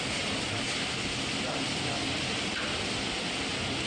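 Steady hissing background noise of a busy noodle-shop kitchen and dining room, with faint voices and a light clink or two.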